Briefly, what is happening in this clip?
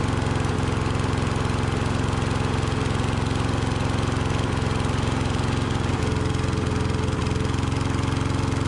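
Toro Recycler Personal Pace walk-behind mower's Kohler XT675 single-cylinder engine running steadily at speed.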